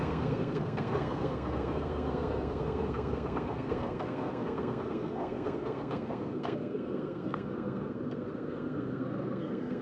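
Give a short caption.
Hero Glamour 125cc single-cylinder motorcycle being ridden, engine running under steady wind and road noise heard from the rider's seat.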